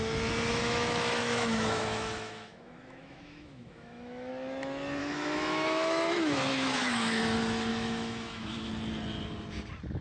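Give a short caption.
A Suzuki sport motorcycle towing a small trailer, its engine revving up through the gears several times and passing close by at speed.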